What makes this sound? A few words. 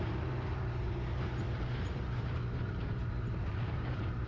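vehicle engine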